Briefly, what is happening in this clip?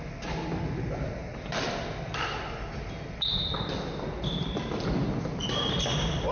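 Badminton doubles play in a large hall: rackets striking the shuttlecock in sharp, irregular hits, with short squeaks of court shoes on the wooden floor and an echo off the hall walls.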